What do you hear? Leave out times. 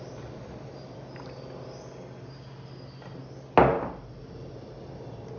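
Hands working seasoned raw pork loin in a glass bowl.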